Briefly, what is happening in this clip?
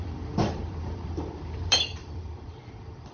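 Metal bat hitting pitched balls.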